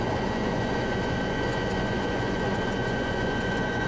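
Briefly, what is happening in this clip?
Helicopter in flight heard from inside the cabin: a loud, steady engine-and-rotor drone with several high whining tones held over it.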